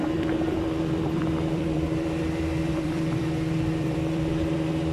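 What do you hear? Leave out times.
Motorboat engine running at a steady speed, its note holding constant throughout.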